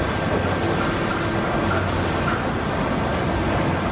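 Tracked demolition excavator running steadily under load, a low engine hum beneath the dense grinding and crunching of concrete rubble in its hydraulic crusher jaws.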